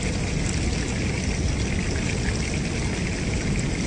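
A steady rushing noise.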